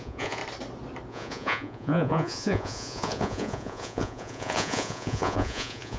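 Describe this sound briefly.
Hands opening a Panini Contenders football card box on a table.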